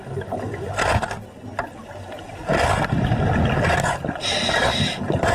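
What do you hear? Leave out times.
Underwater scuba breathing: regulator exhaust bubbles gurgling.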